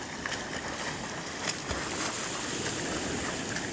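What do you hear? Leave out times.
Sea water splashing and lapping, stirred by a swimming Rottweiler and a person's swimming strokes: a steady wash of water with small scattered splashes.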